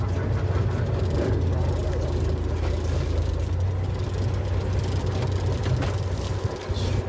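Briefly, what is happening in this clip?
Fishing boat's engine running steadily with a constant low hum, under wind and water noise.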